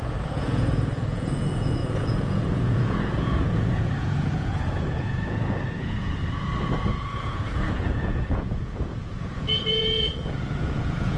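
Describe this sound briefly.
Steady engine and wind rumble of a motorcycle ride through traffic, with vehicle horns tooting now and then.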